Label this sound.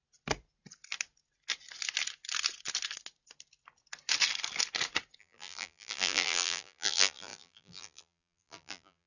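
card pack wrapper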